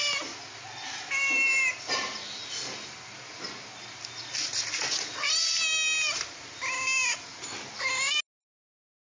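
Adult cat and kittens meowing: about six separate meows, the loudest about five and a half seconds in. The sound cuts off suddenly shortly before the end.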